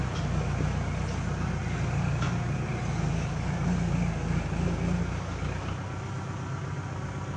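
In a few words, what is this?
tractor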